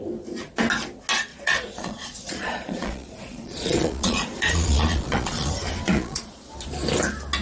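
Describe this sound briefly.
Metal spoon clinking and scraping against a ceramic bowl in irregular taps while soupy food is eaten, with slurps and mouth sounds between the clinks.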